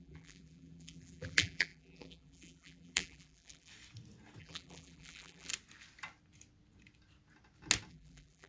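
Side cutters snipping and picking apart electrical tape wrapped around a wiring connector: a few sharp clicks and snips, the loudest about seven and a half seconds in, with faint rustling of tape between.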